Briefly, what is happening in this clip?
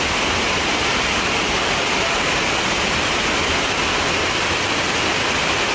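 Steady, loud rush of water pouring over a dam and down its falls.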